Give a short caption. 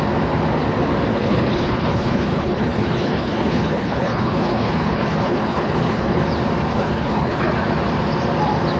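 Steady background hum and noise, with faint short high chirps now and then.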